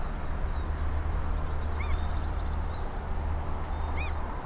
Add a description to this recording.
Gimonas CK annual cyling competition event. Day 1. Tempo/Time trail bicycles passing by. The predominant sounds are the carbon disc rear wheels giving the hollow sound. (condensed recording)